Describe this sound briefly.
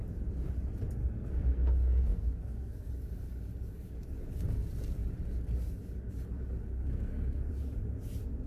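Low rumble of a car's engine and tyres, heard from inside the cabin while driving slowly along a narrow paved road.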